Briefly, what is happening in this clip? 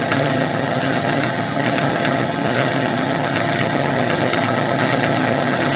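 Singer 128K vibrating-shuttle sewing machine running steadily.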